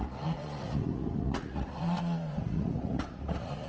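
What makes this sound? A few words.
car engine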